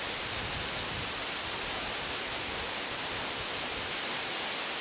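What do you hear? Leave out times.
Khun Korn Waterfall, steady rushing water falling onto a rock pool.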